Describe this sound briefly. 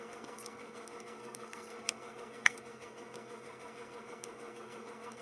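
A few sharp plastic clicks of spark plug wires and boots being pressed into their guides and keepers, over a steady background hum. Three clicks.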